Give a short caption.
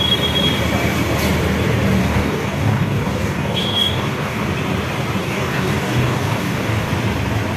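Street traffic noise: a steady low rumble with a few brief high-pitched squeals.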